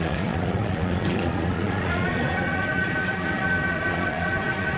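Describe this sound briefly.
Rotary drilling rig running, its engine humming steadily under a hydraulic whine.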